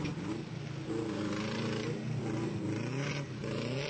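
Rallycross car's engine revving hard, its pitch rising and falling several times as the driver accelerates and lifts around the dirt track.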